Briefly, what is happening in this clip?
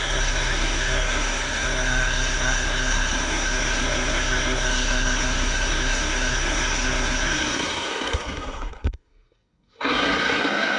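Chicago Electric reciprocating saw running, its blade cutting down through wooden pallet boards with a steady, high motor whine.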